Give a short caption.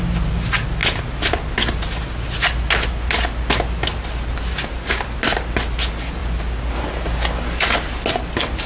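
Tarot deck being shuffled by hand: a continuous run of short, irregular card clicks and snaps.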